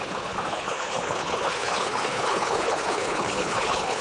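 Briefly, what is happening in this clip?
Shallow rocky creek burbling over stones and small riffles.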